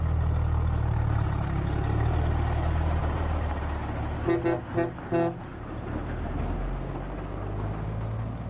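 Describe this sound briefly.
Semi-truck air horns blown in quick toots.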